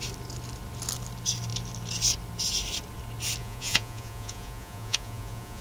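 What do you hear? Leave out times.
Soft scraping and rubbing as the fibreglass sections of a Comet GP-6N antenna are worked together by hand at their connector joint.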